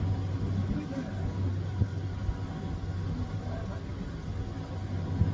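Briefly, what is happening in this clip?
Steady low mechanical hum of a film scanner's transport running as 8mm film winds slowly through a hand-held cleaning cloth, with a couple of faint clicks.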